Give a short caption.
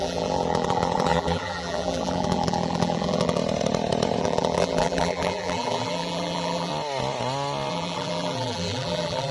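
Stihl MS 381 two-stroke chainsaw at full throttle, cutting deep into a thick durian trunk.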